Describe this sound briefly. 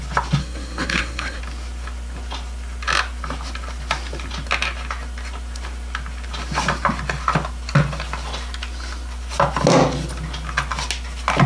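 Irregular clicks, taps and rubbing of plastic and wire as the new cord's wires are tucked into a Black & Decker 1/4-inch drill and its black handle is worked onto the metal motor housing, with a few sharper knocks as the parts seat.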